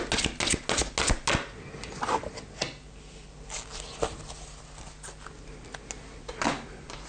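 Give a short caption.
A deck of angel-message oracle cards being shuffled by hand.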